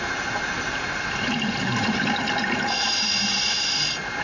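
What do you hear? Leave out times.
Scuba diver breathing underwater through a regulator.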